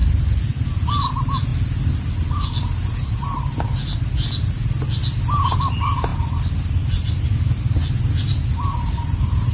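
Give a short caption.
Steady high-pitched insect trill.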